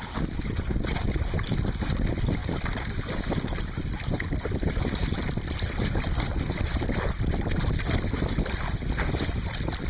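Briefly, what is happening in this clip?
Wind buffeting the deck-mounted microphone over the splash of wooden Greenland paddle strokes in choppy water beside a sea kayak.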